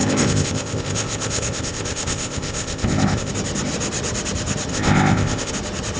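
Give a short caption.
Colored pencil rubbing faintly across drawing paper in rapid short strokes, laying down a base coat of color.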